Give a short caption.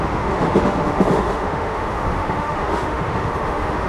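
Indian Railways express train running on the rails: a steady rumble of wheels and coaches with a few louder clatters along the way.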